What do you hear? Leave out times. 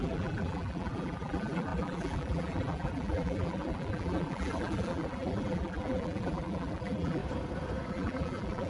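Auto-rickshaw (keke) engine running steadily while driving, heard from inside the open-sided cab along with road and wind noise.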